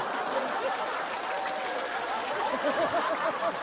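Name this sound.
audience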